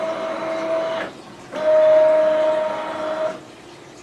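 Rollease Acmeda Automate tubular roller-shade motor running twice with a short pause between, a steady hum each time: the shade rolls down briefly, stops, then rolls back up. The second run is louder and a little lower in pitch.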